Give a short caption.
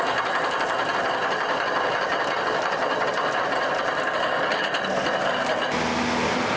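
Excavator-mounted REMU screening bucket running: its hydraulically driven Hardox steel screening discs turn and rattle as compost is sifted through, over the steady hum of the excavator's engine and hydraulics.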